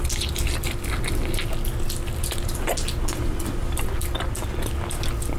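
A man chewing a bite of smoked pork spare rib close to a clip-on microphone: a run of short, irregular wet mouth clicks.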